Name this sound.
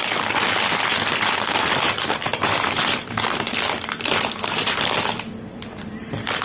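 plastic packaging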